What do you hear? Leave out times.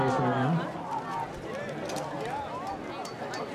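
Track-meet spectators shouting and talking, many voices overlapping.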